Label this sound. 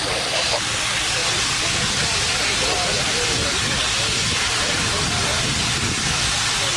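steam locomotive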